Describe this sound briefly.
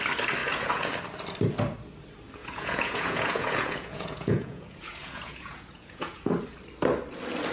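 A floor being washed with water and diluted disinfectant.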